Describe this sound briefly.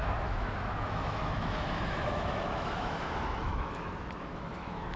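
Wind rumbling on the microphone beside a highway.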